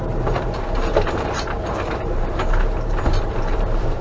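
Inside a slow-moving motorhome: a steady low engine hum, with scattered light clicks and rattles.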